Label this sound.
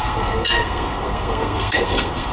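stationary engine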